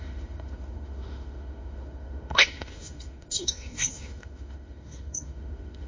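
Long-tailed macaques giving short, high-pitched squeals. A cluster of several sweeping calls comes about two and a half seconds in and lasts under two seconds, and one brief call follows a little later.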